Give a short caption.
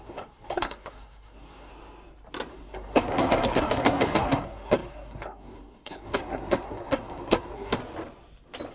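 Electric sewing machine stitching a narrow zigzag, running in spells.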